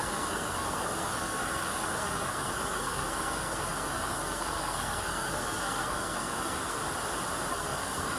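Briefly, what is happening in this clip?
Mountain stream flowing over a small cascade and rocky shallows: a steady, even rush of water.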